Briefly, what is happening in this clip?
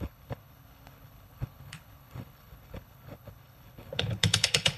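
Harbor Freight click-type torque wrench's ratchet head clicking in two quick runs of about ten clicks as the handle is swung back between pulls on a nut. A few single sharp clicks fall between the runs.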